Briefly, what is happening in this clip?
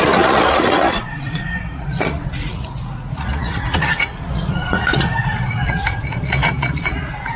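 Metal hand tools and scooter drive parts clinking and knocking as they are handled.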